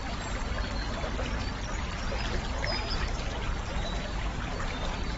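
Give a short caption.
Steady trickling and running of flowing water, with scattered faint high chirps over it.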